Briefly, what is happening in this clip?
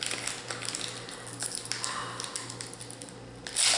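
Foil wrapper of a Magic: The Gathering booster pack crinkling and tearing as it is opened by hand.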